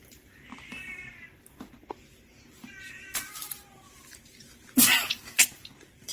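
A domestic cat meowing twice, high-pitched calls that fall in pitch, about half a second in and about two and a half seconds in. Near the end come two loud, short, sharp knocks, the first the louder.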